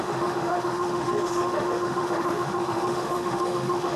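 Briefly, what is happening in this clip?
A steady mechanical hum holding one pitch throughout, under the indistinct chatter of people talking in the background.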